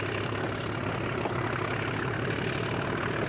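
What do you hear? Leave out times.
Diesel-hauled train running along the track, a steady rumble of wheels on rail.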